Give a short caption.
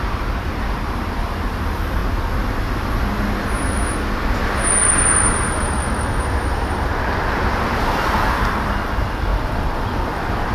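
Car driving through city traffic: steady road noise with a strong low rumble, swelling a few times as it goes.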